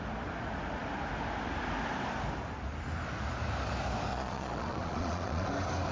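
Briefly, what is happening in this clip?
Street traffic: cars passing close by.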